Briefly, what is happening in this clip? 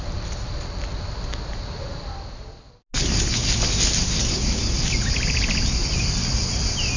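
Outdoor ambience from trail-camera recordings: crickets chirping in a steady high trill.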